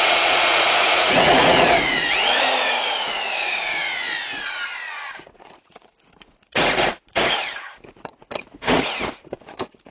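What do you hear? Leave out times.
Power tools cutting wood.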